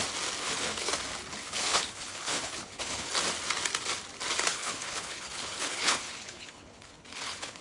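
Clear plastic bags wrapping clothing crinkling and rustling as they are handled, in irregular crackles.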